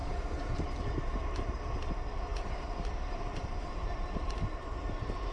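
Wind buffeting the microphone and tyre noise from an e-bike cruising at speed on pavement, a continuous low rumble with a faint steady whine over it.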